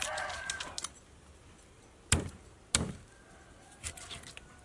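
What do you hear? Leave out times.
A heavy kitchen knife chopping through a snakehead fish on a wooden cutting board: a dozen or so sharp knocks at uneven intervals.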